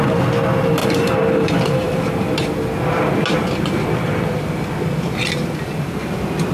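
A shovel digging into soil: irregular sharp chinks and scrapes of the blade, the loudest about three and a half seconds in.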